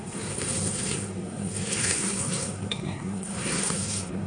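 Hand squishing and kneading boiled noodles, peas and mashed potato in a glass bowl: soft, repeated rustling swishes about once a second, with a light click about three seconds in. A steady low hum runs underneath.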